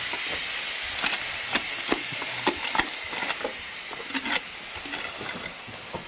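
Metal hand tool striking and chipping at a rock face: a run of short, sharp strikes, about two a second, thinning out in the second half, over a steady hiss.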